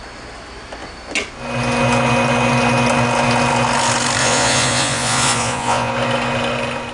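Drill press motor starting after a click and running with a steady hum, as a twist bit bores into a wooden strip, adding a rush of cutting noise about four seconds in. The motor stops near the end.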